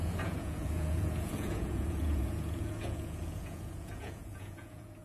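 Heavy diesel engines of an excavator and a truck running with a steady low rumble and a few light knocks. The sound fades out over the last two seconds.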